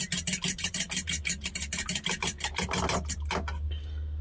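Fork beating an egg into cornbread mix in a mixing bowl, its tines clicking against the bowl in quick, even strokes, about six a second. The clicking stops a little before the end.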